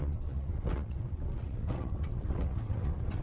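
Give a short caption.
Puffing Billy replica steam locomotive and its wagon running along the track: a steady low rumble with repeated clanks and knocks from the running gear, wheels and rail joints.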